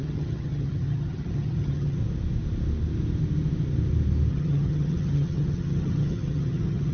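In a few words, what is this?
vehicle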